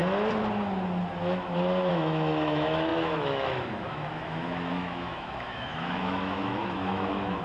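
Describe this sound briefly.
Small demolition-derby car engines running and revving, their pitch rising and falling again and again.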